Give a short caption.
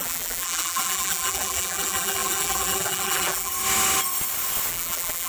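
A sawmill's vertical band saw running steadily with a constant hum.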